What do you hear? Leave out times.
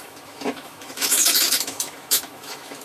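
Hands handling cables and plastic parts in a CNC machine's cable chain: rustling and sharp plastic clicks.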